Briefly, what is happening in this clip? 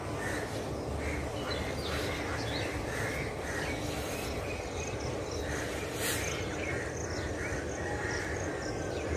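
Birds calling, a string of short separate calls repeated through the stretch over a low steady hiss.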